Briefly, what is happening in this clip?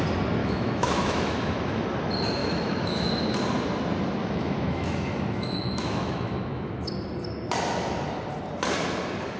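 Badminton rally.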